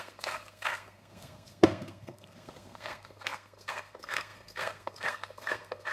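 Hand spice mill being twisted over a metal mixing bowl, giving a run of short grinding crunches and clicks, about three a second, with one sharper knock a little over one and a half seconds in.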